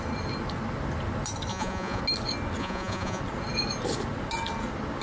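Metal spoon clinking against a ceramic bowl, a dozen or so light taps scattered irregularly, several with a brief high ring, as sauce is scooped from the bottom.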